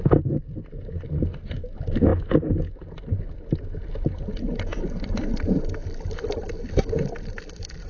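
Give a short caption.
Muffled underwater sound heard through an action camera's housing: a low rumble of moving water with gurgling and many small clicks throughout.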